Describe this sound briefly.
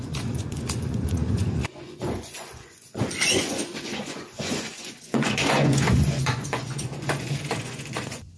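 A pit bull making sounds and moving about on a leash.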